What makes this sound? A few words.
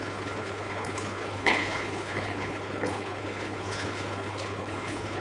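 spatula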